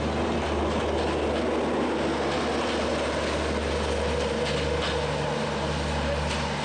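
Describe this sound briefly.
Bangladesh Railway intercity passenger coaches rolling past on the track, a steady rumble with the wheels clacking over the rail joints.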